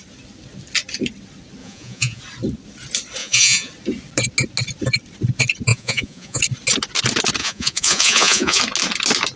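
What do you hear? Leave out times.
Metal fork mashing banana in a ceramic bowl: repeated clinks and scrapes of the fork against the bowl.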